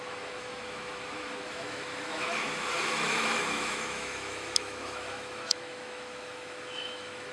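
Automatic wire-forming machine for scaffolding G pins running: a steady hum, a louder noisy swell in the middle, and two sharp clicks about a second apart.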